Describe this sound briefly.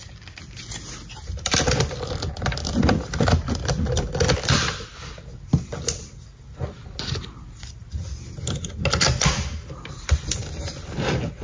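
Hard plastic clicks, knocks and rubbing from a large plastic robot toy as hands pose its jointed arms and turn it on a table. The clicks come irregularly.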